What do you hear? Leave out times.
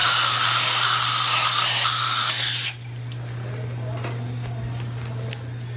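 High-speed dental drill running with a steady hissing whine as it cuts the tooth for a crown.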